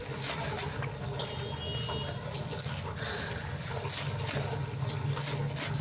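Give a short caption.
A knife chopping leafy greens on a metal tray: irregular sharp knocks of the blade striking the tray. Under them runs a steady hum and hiss.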